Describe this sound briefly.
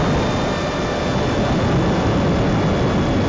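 Electric motor and propeller of a Go Discover FPV plane, upgraded with a bigger motor and ESC, running in flight under a steady rush of air over the onboard camera.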